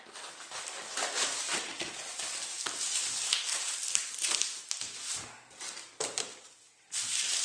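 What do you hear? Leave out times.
A cardboard parcel being opened by hand, with cardboard and bubble-wrap packaging crinkling and crackling in a dense, irregular run of rustles and sharp clicks.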